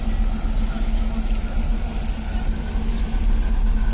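Diesel shunting locomotive running as it approaches slowly: a steady low engine drone with a constant hum, getting louder about three seconds in.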